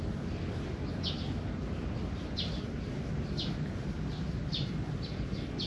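A small bird chirping, about six short high notes at uneven intervals about a second apart, over a steady low rumble.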